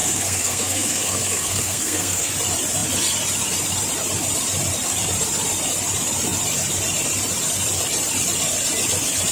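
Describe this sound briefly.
Multi-head needle loom weaving polypropylene and polyester webbing tapes, running steadily at speed: a dense, fast mechanical chatter with a steady high-pitched hiss above it.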